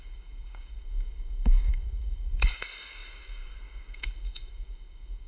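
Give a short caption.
A shotgun fired close by.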